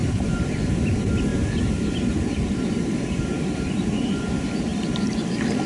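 Outdoor ambience: a steady low rumble with faint, scattered bird chirps above it.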